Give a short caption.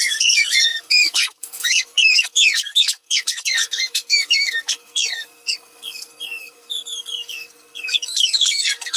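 Siberian husky making rapid, high-pitched squeaks and chirps in bursts, with short pauses between runs.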